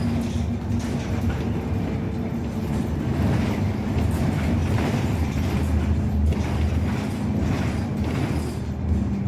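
Bus in motion heard from inside the passenger saloon: the engine running under load with a heavy low rumble, and knocks and rattles from the body and fittings over the road surface.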